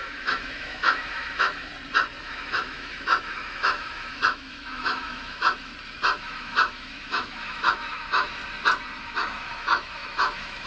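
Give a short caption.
Model of Yosemite Valley Railway 1922 Baldwin 2-6-0 steam locomotive No. 29, with onboard sound, running with steady, even exhaust chuffs over a constant steam hiss.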